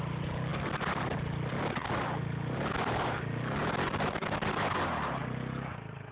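Moped engine revving hard in repeated surges while its studded rear tire spins in the snow; the revs drop away about five and a half seconds in.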